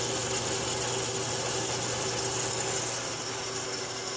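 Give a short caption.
Rockwell Beaver (Delta 28-540) 16-inch bandsaw running free with no cut, its electric motor belt-driving the blade wheels on new polyurethane tires. It runs smoothly with a steady low hum and whir.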